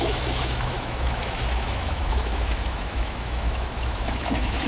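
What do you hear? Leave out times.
Shallow creek water running over a gravel bar, a steady rushing hiss, over a low steady rumble.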